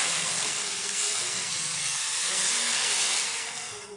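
Cooked mutton stock pouring into a hot steel kadai of fried masala and sizzling on contact: a steady hiss, loudest as the pour begins and settling lower after about a second.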